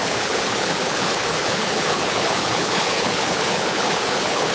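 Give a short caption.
Mountain waterfall: a stream pouring down a series of rocky cascades, a loud, steady rush of water.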